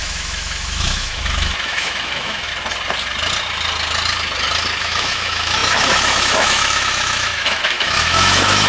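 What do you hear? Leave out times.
Land Rover Defender's engine working at low speed as it crawls over boulders.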